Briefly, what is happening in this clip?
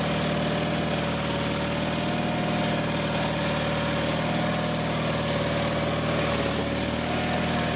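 Small garden tractor's engine running steadily while it pushes snow with a front plow blade, with a whine that wavers slightly in pitch.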